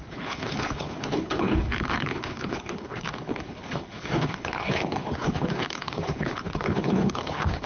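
Cardboard pop-up scenery of an advent calendar being handled and pressed into place by hand: irregular rustling, scratching and small taps of card against card.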